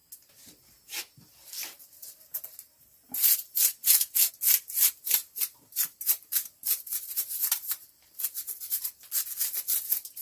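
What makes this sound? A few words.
leaves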